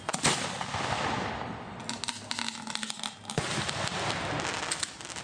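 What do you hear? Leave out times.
Fireworks fired at close range from ground mortar racks: a dense run of sharp reports over steady crackling and hiss.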